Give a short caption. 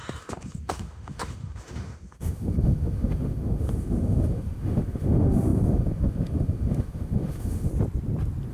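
Hiker's footsteps on a rocky mountain trail, quick uneven steps going downhill.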